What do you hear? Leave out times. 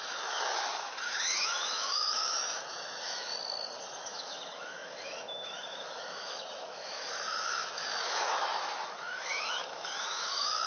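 Hobbywing EZRun 8.5T brushless motor of a radio-controlled buggy whining as it speeds up and slows down on the road, its pitch sweeping up and down again and again.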